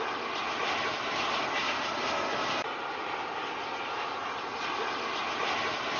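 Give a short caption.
Twin-engine Airbus A320-family jetliner flying low overhead on approach with its landing gear down: a steady rush of jet engine noise with a faint whine.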